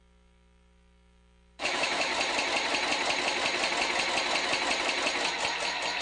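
Inertial propulsion engine, a modified Dean drive, running in neutral with its shifters off: a rapid, even mechanical clatter that cuts in abruptly about one and a half seconds in after near silence.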